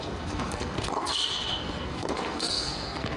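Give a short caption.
Tennis rally on a hard court: sharp racket strikes and ball bounces in a quick irregular rhythm.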